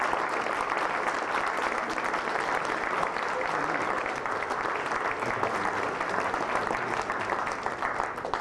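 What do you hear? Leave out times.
Audience applauding steadily for about half a minute at the unveiling of a painting.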